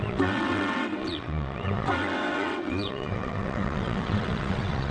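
Scania R520 cement-mixer truck sounding its air horn in two chord-like blasts, each about a second long, over the steady rumble of its diesel engine.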